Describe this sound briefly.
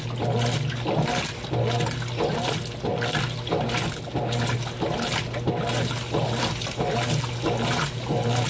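Consul 16 kg top-load washing machine agitating a heavy load of rugs: a steady motor hum under water sloshing and swishing in a quick, regular rhythm.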